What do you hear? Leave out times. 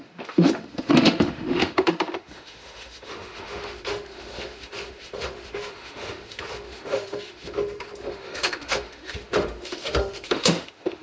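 Irregular clatter and knocks of hard objects being moved about and set down, such as pots and a bucket.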